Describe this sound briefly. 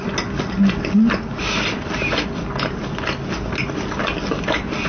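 A person chewing crispy fried food with the mouth closed: irregular wet, crunchy clicks throughout.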